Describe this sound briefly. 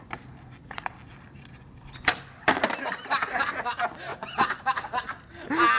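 Skateboard on concrete: a few light clicks as the board rolls.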